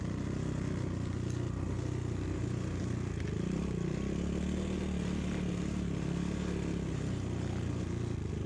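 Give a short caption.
250 cc enduro motorcycle's single-cylinder engine running under load while riding through snow, its revs rising and falling, held in first gear because the gear shift lever is broken.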